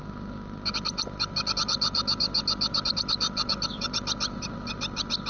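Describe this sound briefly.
Blue tit nestlings begging.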